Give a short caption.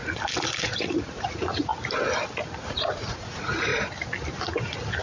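Dogs chewing and tearing at grass: scattered small crunches and clicks.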